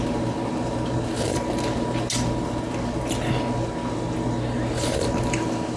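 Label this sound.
tasting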